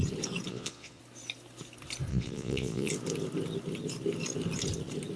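Cat licking and chewing a lickable paste treat squeezed from a hand-held Churu tube, in small irregular wet smacks and clicks. A brief louder low bump right at the start.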